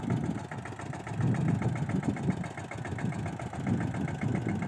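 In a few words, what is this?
power tiller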